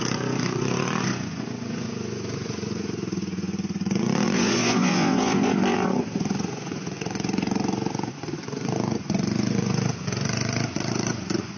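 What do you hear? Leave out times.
Sport quad ATV engine revving up and down repeatedly as it churns through shallow muddy water.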